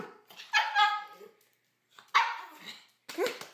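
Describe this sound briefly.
Pug barking at its owner to demand food.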